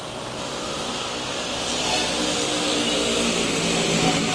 Santiago de Cuba, calle cerca del carpintero